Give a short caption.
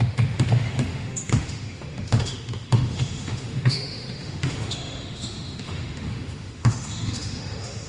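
Basketball dribbled and bouncing on a hardwood gym floor, with many short high sneaker squeaks and running footsteps.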